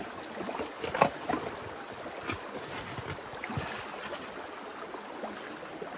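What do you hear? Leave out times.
Creek water running steadily.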